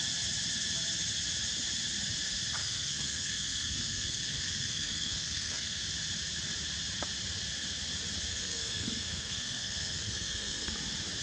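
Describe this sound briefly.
Steady, high-pitched drone of an insect chorus.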